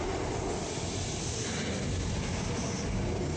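Loud, steady rumbling din from aboard a studio tour tram inside a 3-D projection attraction: the show's soundtrack mixed with the tram's rumble.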